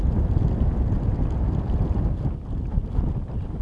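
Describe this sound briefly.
Wind buffeting the microphone of a camera riding under a high-altitude balloon in flight.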